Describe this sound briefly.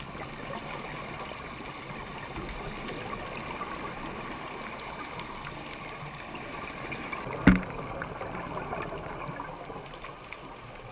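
Underwater scuba ambience: regulator exhaust bubbles gurgling in spells with quieter gaps between breaths.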